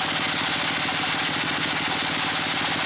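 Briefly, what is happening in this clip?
Band sawmill running, its vertical blade cutting lengthwise through a rain tree (trembesi) log over the steady drone of the mill's machinery. A high hiss comes and goes over the run of the cut.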